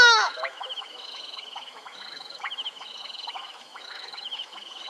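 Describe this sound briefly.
Frog chorus at a waterhole.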